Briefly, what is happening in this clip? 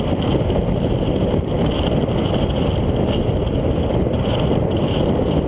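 Wind rushing over the microphone together with tyre rumble from a mountain bike running fast down a dirt trail.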